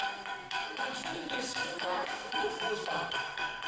Shengshou Temple, Dazu Qu, Chongqing Shi, Chiny - The monk is praying - binaural
The monk is praying in Shengshou Temple
binaural recording, Olympus LS-100 plus binaural microphones Roland CS-10EM
Suavas Lewy
24 October 2016, 13:30